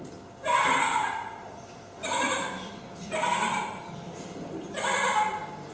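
Recorded animal calls played back through loudspeakers: four calls about a second and a half apart, each just under a second long.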